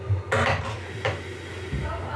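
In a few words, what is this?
handling noise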